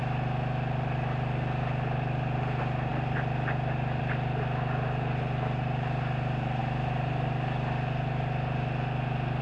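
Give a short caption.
Engine-driven pressure washer running with a steady, unbroken drone while its wand sprays a jet of water against a semi truck.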